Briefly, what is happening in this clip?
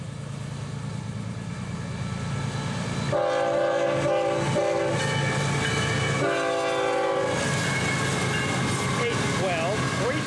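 Freight train led by Florida East Coast GE ES44C4 diesel locomotives approaching, its engines growing steadily louder.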